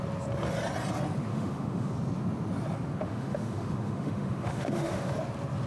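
Soft rubbing and rustling of gloved hands folding thin sheets of baklava dough on a platter, with a sharper brushing scrape about four and a half seconds in.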